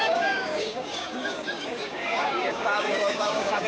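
Crowd of spectators chattering, many voices talking over one another at once with no single voice standing out.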